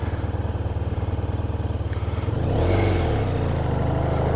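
Motorcycle engine idling with an even pulse, then revving up as the bike pulls away about three seconds in; the pitch dips briefly at a gear change and climbs again.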